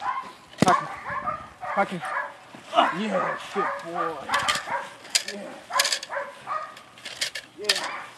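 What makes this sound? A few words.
dog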